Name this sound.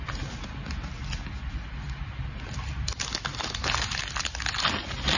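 plastic bag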